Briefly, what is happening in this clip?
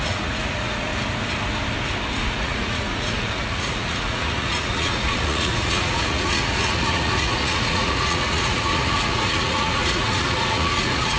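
Vina Roaster drum coffee roaster running.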